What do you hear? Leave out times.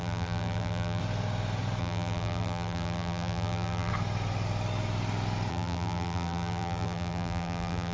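Engine of a walk-behind commercial mower running steadily while it pushes leaves with a front-mounted leaf blade plow.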